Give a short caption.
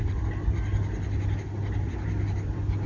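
Pantone oil-based coloured pencil scratching on paper in quick, irregular colouring strokes, over a steady low hum.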